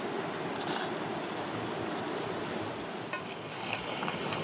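Steady rush of flowing river water, with a few light clicks from about three seconds in as river snails are stirred in a metal pot.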